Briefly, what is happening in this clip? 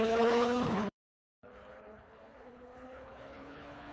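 Toyota Yaris rally car's engine running hard, its pitch climbing and dipping as it accelerates and backs off for corners.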